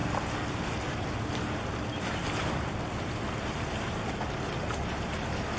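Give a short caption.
Low steady rumble of a passing container ship, with wind gusting on the microphone and water lapping.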